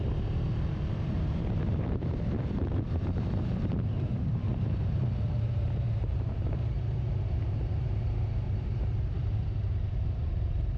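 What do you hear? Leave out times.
Kawasaki Vulcan 500 motorcycle's parallel-twin engine running as the bike rides along, heard from the handlebars.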